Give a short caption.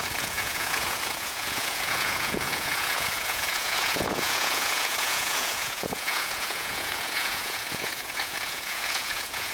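Skis sliding and scraping over a groomed piste at speed: a steady rushing hiss.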